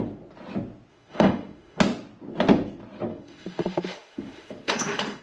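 Truck door latch and outside push-button handle clicking and clunking, several sharp knocks spread through, as the door is tried to test whether it is now locked with its newly fitted lock cylinder.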